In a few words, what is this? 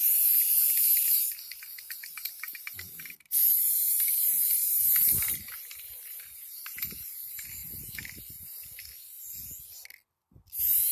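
spray can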